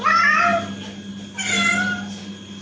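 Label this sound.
cat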